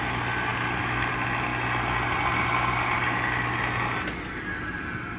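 Metvisa industrial blender's electric motor running steadily on freshly replaced 6203 ZZ ball bearings, test-run after the repair. A click about four seconds in as it is switched off, after which the sound drops as it winds down.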